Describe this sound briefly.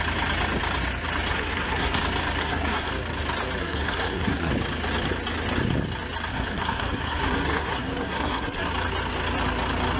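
Diesel engine of an M816 6x6 military wrecker running steadily under load as it tows a small crawler tractor out of a snowbank on a chain.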